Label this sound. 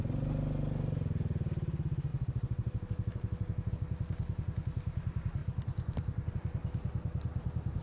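motorcycle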